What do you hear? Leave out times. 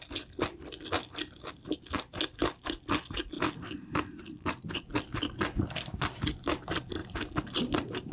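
Close-miked chewing of a mouthful of enoki mushrooms.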